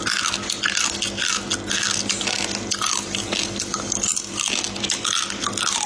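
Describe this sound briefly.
Biting and chewing raw soy-marinated crab legs: crisp crunching and cracking of the shells, many sharp cracks in quick succession.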